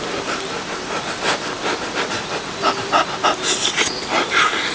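A person slurping hot spaghetti: a run of short, noisy sucks, loudest about three and a half to four and a half seconds in.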